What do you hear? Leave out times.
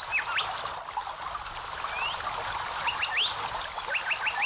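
Steady rush of a waterfall with birds chirping over it.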